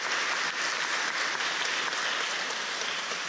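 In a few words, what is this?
applause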